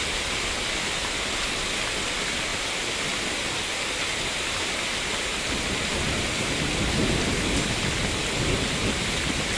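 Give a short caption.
Steady rain falling in a thunderstorm.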